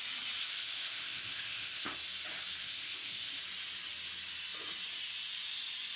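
Kitchen tap running into a small stainless-steel pot held in a steel sink: a steady hiss of falling water as the pot is rinsed.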